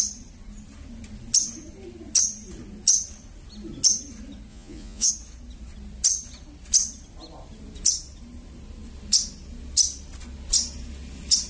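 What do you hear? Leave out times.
Little spiderhunter (sogon) calling.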